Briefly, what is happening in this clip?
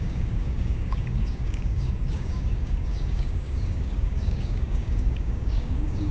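Outdoor ambience: a steady low rumble with scattered short, high bird chirps.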